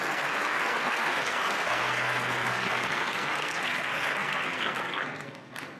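Audience applauding steadily, then dying away about five seconds in.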